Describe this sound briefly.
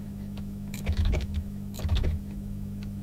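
Computer keyboard keys being pressed in short, irregular runs of faint clicks, over a steady low hum.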